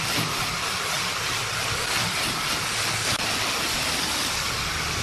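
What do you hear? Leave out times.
Handheld angle grinder with an abrasive disc sanding and shaping a curved wooden handrail: a steady hiss of the spinning disc grinding the wood.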